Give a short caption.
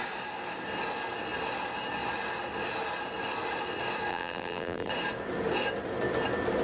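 Accu-Turn 8944 brake lathe turning a brake drum: the cutting bit shears the braking surface as the drum spins, giving a steady howl with many ringing tones. The sound stays constant, the sign that the bit is cutting evenly all the way around the drum.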